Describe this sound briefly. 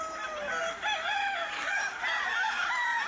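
A large flock of free-range roosters and chickens, many crowing at once over one another, with clucking throughout.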